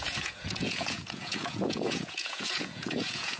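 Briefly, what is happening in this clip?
A hand squishing and kneading thick, wet rice-flour and cornflour masala batter in an aluminium pot.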